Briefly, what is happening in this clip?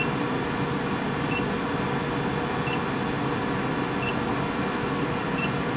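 Steady electrical hum of a 25 kW induction heater running on the foot pedal, heating rivets in a crucible inside its coil.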